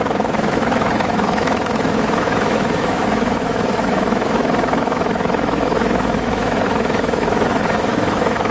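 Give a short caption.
Red Salamander articulated tracked all-terrain fire vehicle driving, its engine running with a loud, steady drone and the tracks rattling.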